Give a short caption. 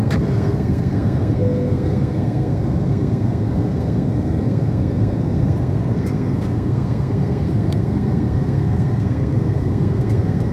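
Airbus A330-200 cabin noise heard from a window seat by the wing during the climb: a steady, deep roar of jet engines and airflow.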